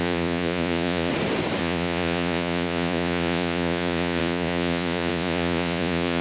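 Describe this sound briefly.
Water pouring over a stone weir into a swollen, fast-flowing river: a steady, unbroken rush.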